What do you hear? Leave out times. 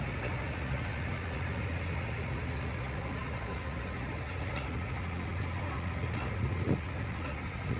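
Caterpillar D3C bulldozer's Cat 3046 six-cylinder diesel running steadily.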